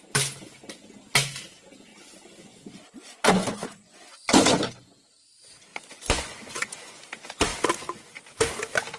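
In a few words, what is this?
impacts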